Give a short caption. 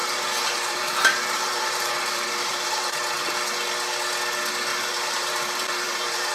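KitchenAid Professional 600 HD stand mixer running steadily on a low setting, driving a meat grinder attachment that is grinding chicken breast; the motor gives an even whine of several steady pitches. A few short knocks sound here and there.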